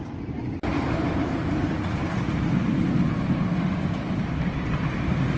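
Roller coaster train running along Storm Chaser's RMC I-Box steel track, heard from the ground as a steady low rumble that cuts in abruptly about half a second in.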